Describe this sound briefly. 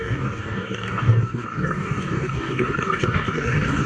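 Scuba diver's regulator breathing heard underwater.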